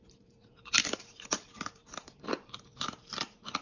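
A twice-fried homemade potato chip being bitten and chewed: a quick, irregular run of sharp crunches starting about a second in. The crunch shows how crisp the chip is.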